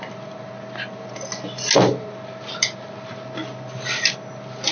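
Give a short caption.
A long metal tool knocking and scraping against a whole goat and its spit as it roasts.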